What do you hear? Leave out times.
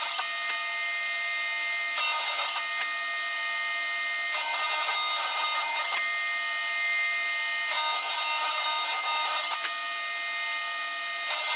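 6090 CNC router's spindle whining steadily while its engraving bit cuts lettering into a metal coin blank.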